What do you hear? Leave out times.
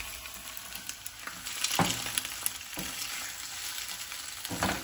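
Eggs sizzling in oil in a small nonstick frying pan.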